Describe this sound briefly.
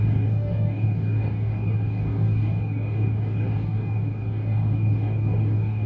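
Cabin noise of a McDonnell Douglas MD-88 on the ground, its tail-mounted Pratt & Whitney JT8D turbofans running at idle: a steady low hum with a thin, constant high whine over an even rush of air.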